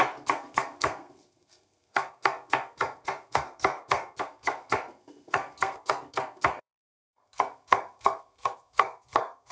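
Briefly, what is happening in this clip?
Kitchen knife chopping peeled potatoes into small dice on a plastic cutting board.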